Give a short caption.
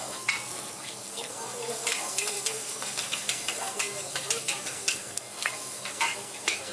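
Food stir-frying in a large wok, sizzling, with the metal ladle clinking and scraping against the pan many times.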